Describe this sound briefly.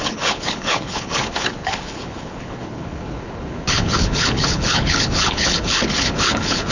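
Wooden-framed bucksaw cutting through limbs of a fallen ash tree.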